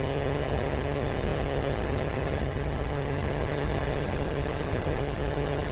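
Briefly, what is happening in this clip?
Truck's diesel engine running steadily with its hydraulic pump engaged, powering a truck-mounted loader crane as it lowers and swings a load. A steady low drone with a steady higher tone above it.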